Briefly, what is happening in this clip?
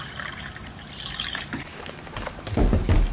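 Lemon pressed in a hand-held citrus squeezer.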